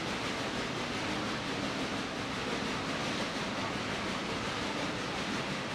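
Steady rushing rumble of a steam train ride heard from an open-sided passenger car: wheels running on the rails, with the geared steam locomotive working ahead.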